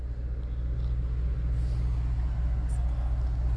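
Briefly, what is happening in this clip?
Shannon-class lifeboat's twin diesel engines running in the boathouse before a slipway launch, a steady low rumble that grows gradually louder.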